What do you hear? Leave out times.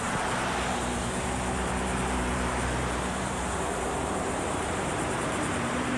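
Steady rushing wind on the microphone of a bicycle-mounted camera while riding, with a low hum of road traffic under it.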